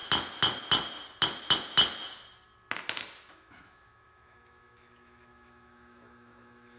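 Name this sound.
hammer and anvil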